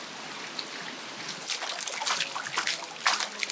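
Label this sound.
water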